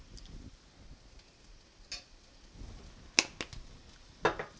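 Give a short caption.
A handful of sharp metallic clicks and taps of a steel spoon and spice jar against a stainless steel pan as turmeric powder is shaken in.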